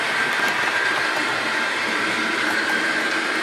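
HO-scale model train running on the layout's track: a steady whine from its small electric motor over the rolling noise of the wheels on the rails.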